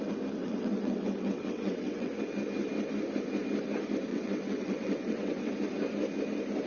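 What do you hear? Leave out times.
Tugboat's diesel engine running steadily at low speed, a continuous even drone with no change in pace.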